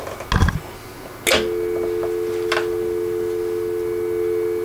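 A knock about half a second in, then a click as the handset of a rotary telephone is lifted off its cradle, and a steady two-tone dial tone comes on and holds.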